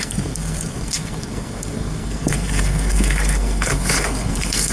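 Hands stretching and folding a glossy, sticky slime: irregular sticky crackles with scattered sharp pops and clicks as it pulls apart and presses together.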